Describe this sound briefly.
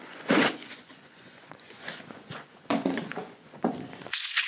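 Cardboard packing and plastic wrapping rustling, scraping and crinkling as a box is unpacked by hand, in irregular bursts with a few sharper clicks.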